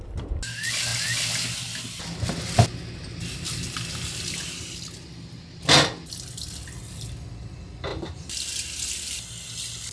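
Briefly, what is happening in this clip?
Tap water running into a sink in spurts as beef marrow bones are rinsed, the flow starting and stopping. Three sharp knocks come in between.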